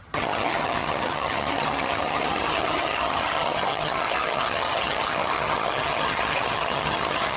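Concrete mixer truck running with a loud, steady roar that starts abruptly about a third of a second in.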